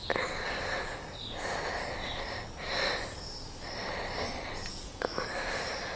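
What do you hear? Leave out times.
A woman's heavy, strained breathing in repeated breaths over a steady high drone of rainforest insects.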